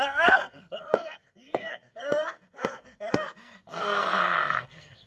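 A man's voice making a string of short groans and grunts, with a longer hoarse cry about four seconds in.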